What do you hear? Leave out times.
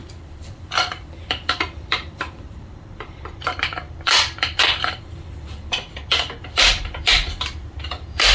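Irregular metallic clicks, clinks and knocks of engine parts and hand tools being handled as the main bearing caps are worked off the engine block.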